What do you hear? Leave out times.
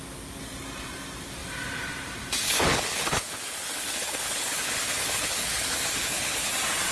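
CNC plasma cutting torch cutting a round hole in steel plate.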